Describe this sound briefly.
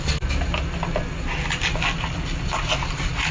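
Raw salmon head being handled, with a scatter of short wet clicks and knocks over a low steady hum.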